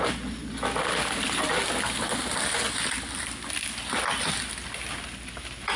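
Long-pole harvesting sickle cutting at an oil palm frond in the crown: several sharp rasping strokes, with the stiff fronds rustling between them.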